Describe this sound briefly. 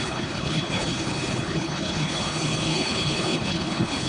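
CNC flatbed knife cutting and creasing machine running while it cuts and creases a cardboard sheet: a steady machine noise.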